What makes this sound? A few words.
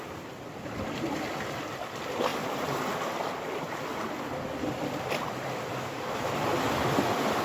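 sea waves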